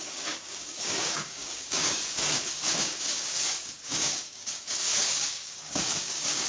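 Thin plastic refill film crinkling and rustling in irregular bursts as it is bunched and pushed down over a cardboard liner by hand.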